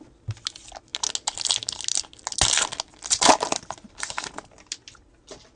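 Foil trading-card pack wrapper crinkling and tearing open in gloved hands: a run of crackles and short rips, the two loudest near the middle.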